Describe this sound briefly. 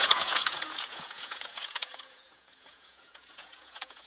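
Car collision heard from inside the dashcam car: a loud crash.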